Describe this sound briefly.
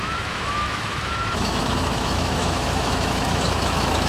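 Red farm tractor's diesel engine running steadily under load as it pulls a plough through stubble.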